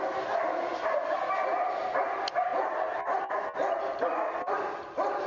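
Several kennelled dogs barking and whining at once, a continuous overlapping chorus of calls.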